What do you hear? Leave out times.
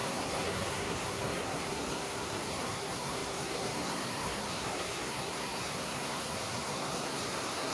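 Creek in heavy flow rushing and splashing over a rock ledge and stones, a steady, loud rushing of white water close to the microphone.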